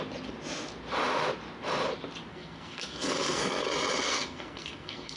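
Glass noodles (dangmyeon) being slurped from a bowl of kimchi stew: four hissing slurps, the loudest and longest lasting over a second, from about two and a half seconds in.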